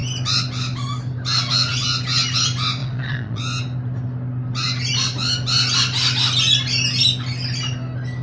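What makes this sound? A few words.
lorikeet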